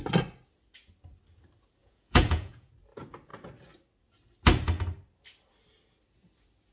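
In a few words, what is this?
kitchen knock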